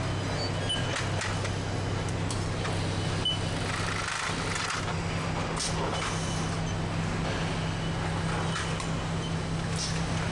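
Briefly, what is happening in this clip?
Car assembly-line factory noise: a steady low machinery hum with scattered short clanks and clicks of hand tools and metal parts.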